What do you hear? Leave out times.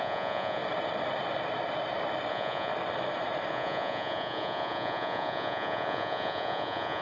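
Petrol blowtorch burning steadily, an even, unbroken rushing hiss from its flame.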